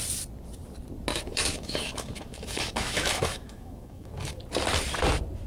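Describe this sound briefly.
Sheets of paper rustling in short strokes as they are lifted and flipped.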